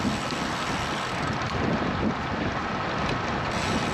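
Steady wind noise on the microphone of a camera riding on a moving road bicycle, in a gusty wind.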